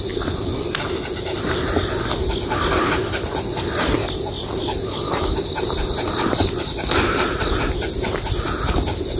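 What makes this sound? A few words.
insects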